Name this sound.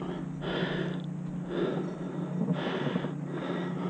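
breathing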